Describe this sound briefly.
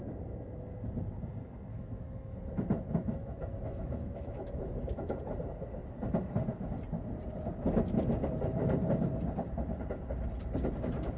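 Keio 9000 series commuter train heard from inside motor car Deha 9153: its Hitachi IGBT inverter and traction motors whine.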